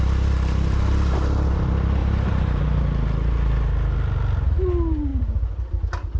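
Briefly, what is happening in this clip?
Dirt bike engine running under load.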